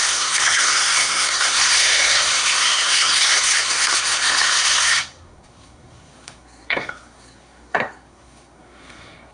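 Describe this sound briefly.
Electric pepper grinder running, grinding black pepper.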